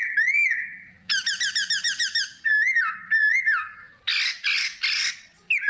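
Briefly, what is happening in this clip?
A man imitating bird calls by blowing on a leaf held between his lips: a run of loud, warbling whistled phrases, fast trills and chirps.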